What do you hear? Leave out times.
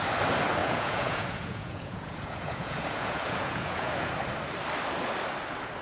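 Sea surf: small waves breaking and washing up a beach.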